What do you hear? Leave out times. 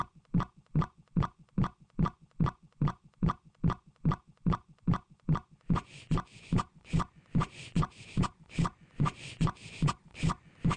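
Beatboxed kick-drum loop playing back from a loop station.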